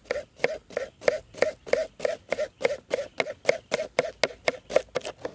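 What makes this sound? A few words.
coconut grater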